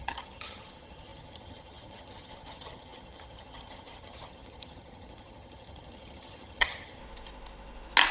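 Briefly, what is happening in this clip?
Chef's knife slicing through a raw chicken breast on a wooden cutting board to butterfly it: faint cutting and rubbing sounds with scattered light taps.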